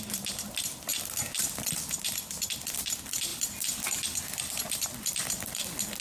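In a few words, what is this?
campfire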